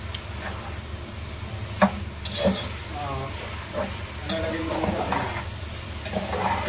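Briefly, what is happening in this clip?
Meat sizzling as it browns in a metal pot on a gas stove, stirred and scraped against the pot by a metal slotted spatula, with scattered clinks and scrapes over the steady sizzle.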